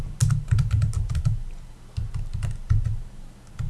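Typing on a computer keyboard: a quick, irregular run of keystrokes while a line of code is entered.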